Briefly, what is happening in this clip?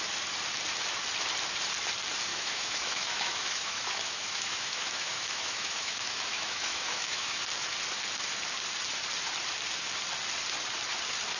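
Rain falling on leaves and plants: a steady, even hiss with scattered sharper drop hits.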